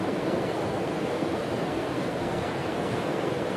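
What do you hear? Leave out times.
Steady rushing of a river's flowing water, an even unbroken noise.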